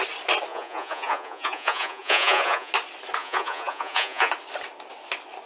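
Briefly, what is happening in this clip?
A model kit's paper instruction sheet rustling and crinkling as it is handled and turned, with light clicks and taps.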